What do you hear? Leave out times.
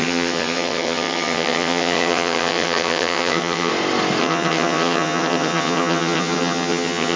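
Small vehicle engine running while driving along a street.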